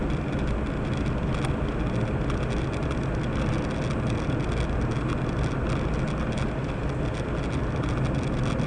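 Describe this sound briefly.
Inside a car cabin: steady engine hum and tyre noise on a wet road while driving, picked up by a dashcam microphone.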